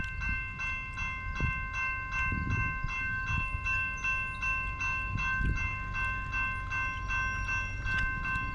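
Railroad grade-crossing bell ringing with rapid, evenly spaced strokes, its ringing tones held steady between strokes: the crossing signals are active for an approaching train.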